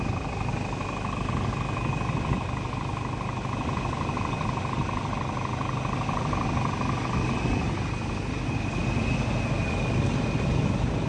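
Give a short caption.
Scania R410 truck's 13-litre straight-six diesel idling steadily, a continuous low hum with a thin high whine above it.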